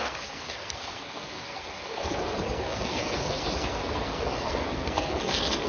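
Shallow river flowing over a stony bed: a steady, faint rushing, with a few faint clicks over it.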